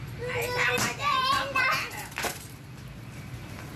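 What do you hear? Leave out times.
A young child's high-pitched voice, calling out and squealing in several short spells while playing, with a few sharp knocks in between.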